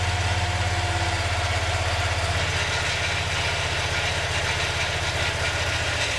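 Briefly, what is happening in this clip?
Home-built skid steer's Loncin engine starting at once and running steadily, with a steady whine over its note.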